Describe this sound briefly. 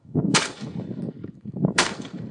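AR-15 rifle fired as single shots, six in all.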